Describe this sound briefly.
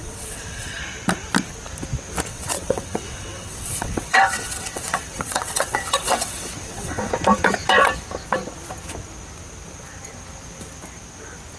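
Clay bricks being moulded by hand: scattered knocks and clanks of the brick mould as lumps of wet clay are thrown in, pressed and turned out onto the ground.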